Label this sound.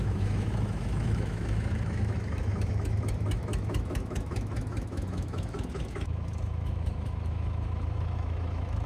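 tractor engine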